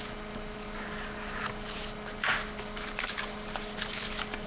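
A mail package of trading cards being opened by hand: scattered rustling and crackling of envelope and card packaging, with one sharp crackle about two and a half seconds in and a few smaller clicks after it. A steady electrical hum runs underneath.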